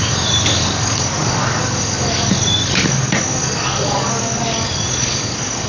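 A few light metallic clicks of a hand tool working the bolts on a knapsack sprayer's metal pump housing as it is tightened back together, the sharpest about three seconds in, over a faint steady low hum and a steady high-pitched whine.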